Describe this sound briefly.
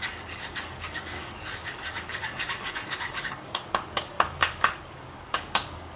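Steel spoon scraping and rubbing against the wire mesh of a tea strainer, pushing milk-powder lumps through into a pan of milk.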